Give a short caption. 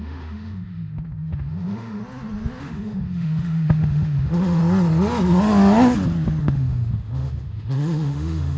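Off-road buggy engine revving and dropping over and over as it is driven hard.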